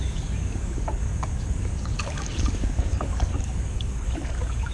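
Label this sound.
fish splash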